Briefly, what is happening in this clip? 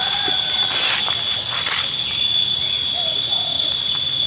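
Forest ambience: a steady high-pitched insect drone, with short bird chirps and scattered clicks of footsteps on leaf litter and twigs.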